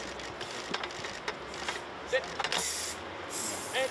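Rugby forwards working a scrum machine: a few sharp knocks and clanks from the pads and metal frame, with a loud cluster of hits about two and a half seconds in, and short calls from the players between them.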